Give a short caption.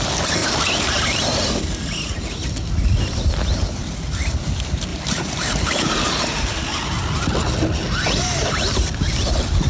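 Scale RC crawler truck driving over dry fallen leaves and grass: its tyres crackle and rustle through the leaf litter, with many small clicks and several brief high squeaks.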